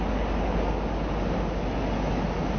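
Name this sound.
diesel train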